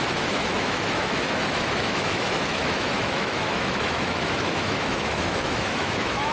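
Tsunami floodwater rushing and churning through a street with debris, a steady, even water noise. About six seconds in, a faint rising wail joins it.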